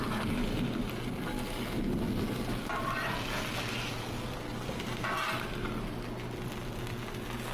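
Cornflake-breaded chicken strips sizzling in oil on a steel flat-top griddle, with a metal spatula scraping across the griddle three times as it slides under the strips to turn them.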